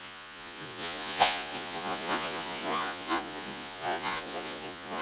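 Dry leaves, twigs and branches rustling and crackling as a riding elephant walks through forest undergrowth and brushes past foliage, with one sharp snap about a second in.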